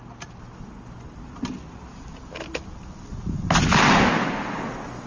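A single gunshot about three and a half seconds in: a sharp crack followed by about a second of echoing decay. A few light clicks come before it.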